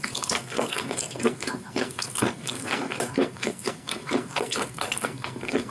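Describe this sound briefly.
A person chewing blanched octopus close to the microphone: rapid, continuous chewing made of many small irregular clicks.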